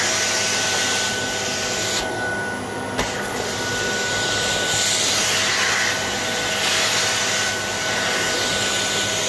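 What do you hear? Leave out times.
AEG Öko Vampyr canister vacuum cleaner running steadily, a high motor whine over the rush of suction as the nozzle rubs across a carpet mat.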